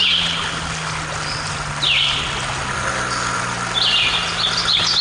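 Microlight trike's pusher engine idling steadily while it taxis. Over it, high chirps falling in pitch come about every two seconds, then quicker and louder near the end.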